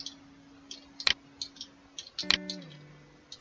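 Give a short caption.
Irregular sharp clicks of a computer mouse and keyboard during 3D modelling work, about a dozen in all, five of them louder.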